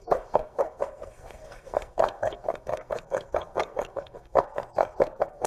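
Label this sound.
mixing bowl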